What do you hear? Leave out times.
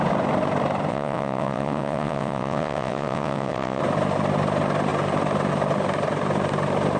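CH-53 heavy-lift helicopter running steadily as it hovers and flies with a Humvee slung underneath, its rotor and turbine noise continuous.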